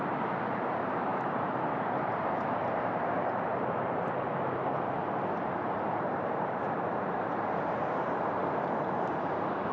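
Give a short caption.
Jet airliner engines on landing: a loud, fluctuating jet noise as a twin-engine jet comes in and rolls out on the runway.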